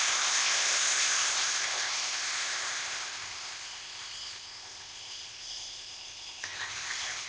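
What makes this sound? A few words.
frying food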